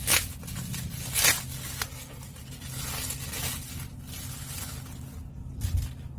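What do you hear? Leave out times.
Plastic packaging rustling and crinkling as a lighting kit's circuit board is unwrapped and handled.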